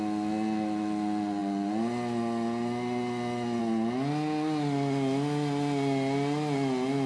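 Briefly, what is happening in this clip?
Two-stroke chainsaw cutting into a large tree trunk at high revs, its pitch dipping and recovering again and again as the chain loads up in the wood.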